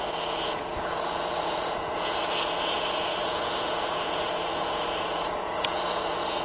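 Hot air rework station blowing a steady high-pitched hiss and whine over an iPhone 6S Plus NAND chip to melt its solder so the chip can be lifted off. The whine drops out briefly just under a second in and shifts again about two and five and a half seconds in, with a faint click near the end.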